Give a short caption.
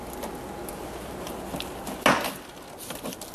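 Plastic push-pin retainers in a car's fender liner being pried out with a trim tool.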